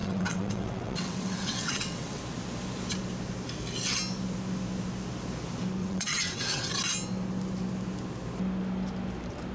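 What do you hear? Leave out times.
Metal tongs and utensils clinking and scraping in several short runs as burger toppings are set in place, over the steady low hum of kitchen equipment.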